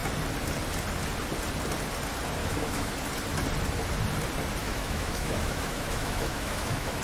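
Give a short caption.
Thunderstorm: steady rain with low rolls of thunder.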